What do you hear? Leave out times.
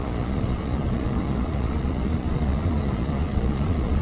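Water pouring over a weir into a foaming plunge pool: a steady, unbroken rush with a deep rumble underneath.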